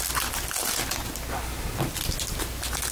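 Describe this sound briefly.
Foil wrappers of Topps baseball card packs being torn open and crinkled by hand, in irregular bursts of crackling with short lulls between them.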